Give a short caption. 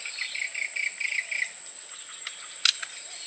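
Tropical forest ambience: a steady high drone of insects with birds chirping repeatedly. Three sharp cracks cut through it.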